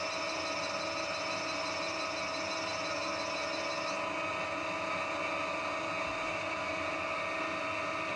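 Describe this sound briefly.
Metal lathe running with a steady gear whine as it turns down a black Delrin (acetal) rod dry, without coolant.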